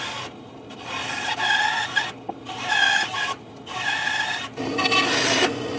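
Bandsaw blade cutting through a wooden block, trimming off its corners in a run of short cuts, each a second or so long with brief pauses between.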